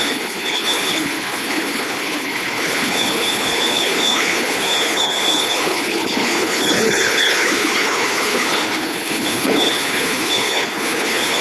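Electric MST RMX 2.0 RC drift cars running on smooth concrete: a steady hiss of tyres sliding with an on-and-off high whine from the motors, and a single sharp knock about nine and a half seconds in.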